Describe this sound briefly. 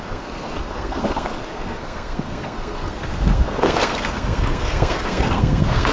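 Shallow creek water running over rocks, with irregular splashing and sloshing surges in the water.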